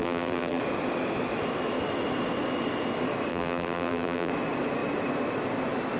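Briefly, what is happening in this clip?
R160 subway car running at speed, heard from inside the car: a steady, loud rumble of wheels on rail, with a faint thin high whine above it.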